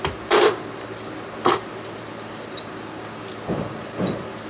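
Sharp metallic clinks and knocks of tools and fittings being handled while hooking up a water heater's water lines. The loudest clack comes about half a second in and another about a second later, then two softer thumps near the end.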